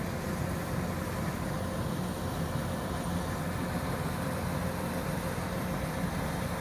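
Kubota DC-105X combine harvester's diesel engine and machinery running steadily under load as it cuts rice.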